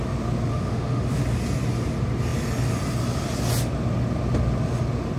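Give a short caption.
Hose-fed industrial steam iron pressing a suit trouser leg, letting out several short hisses of steam.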